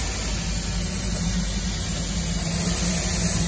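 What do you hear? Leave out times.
Narrow-gauge steam locomotive hissing steam steadily, with a low hum underneath.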